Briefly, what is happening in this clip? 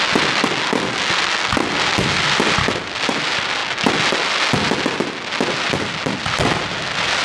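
Aerial fireworks display.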